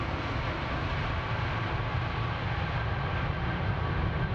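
Boeing 767-300 airliner's jet engines running during the landing rollout, a loud steady roar with a faint high whine on top.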